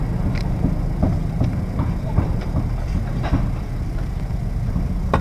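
Metal tongs clicking against shells as they are picked up and set on a grill: irregular light clicks and knocks over a steady low rumble.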